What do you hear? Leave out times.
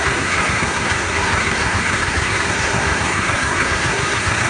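Belt-driven wood lathe running steadily, its drive motor and pulleys spinning a turned wooden spindle.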